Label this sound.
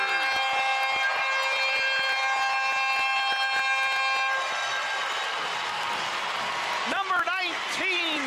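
goal horn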